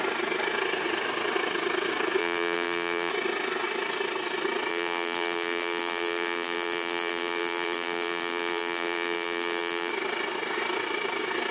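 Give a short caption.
Hot oil sizzling and bubbling in a large iron kadai as banana slices deep-fry, over a steady mechanical hum.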